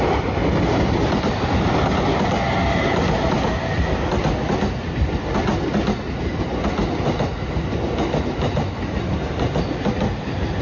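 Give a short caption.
JR Utsunomiya Line electric commuter train pulling into the station at low speed, its wheels clacking over rail joints in a long run of sharp clicks over a steady running rumble.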